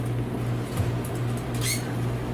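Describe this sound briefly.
Butcher's twine being pulled tight and tied around a chuck roast on a rotisserie spit: small rustles, squeaks and clicks from the string, gloved hands and paper, over a steady low hum.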